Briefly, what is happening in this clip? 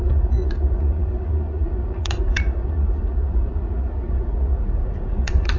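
Sharp clicks from a small ECU bench power-supply box as it is switched to power up the ECU board.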